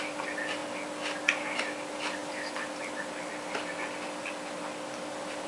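Eating sounds at close range: scattered small clicks and soft mouth noises of chewing and a metal spoon on a plate, the sharpest click about a second in. A steady low electrical hum runs underneath.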